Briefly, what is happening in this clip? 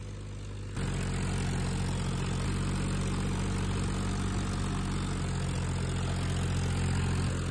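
Powertrac Euro 41 tractor's diesel engine running hard as it tries to pull a loaded trolley out of mud in which it is stuck.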